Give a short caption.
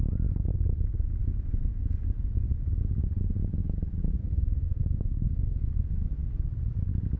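Falcon 9 first stage, nine Merlin engines at full thrust during ascent, heard from about 13 miles away: a steady deep rumble with irregular crackles running through it.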